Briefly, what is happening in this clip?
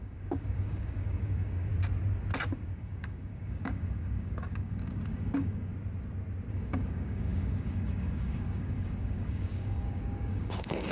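Wooden beehive parts knocking together as a wooden feeder box is lifted off a nucleus hive and handled.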